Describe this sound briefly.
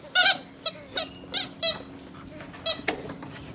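Dobermann puppies playing over a rubber ball toy: a string of short, high-pitched squeaks with a wavering pitch.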